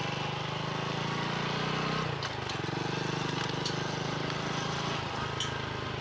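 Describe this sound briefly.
Honda Trail 125's single-cylinder four-stroke engine running as the motorcycle is ridden.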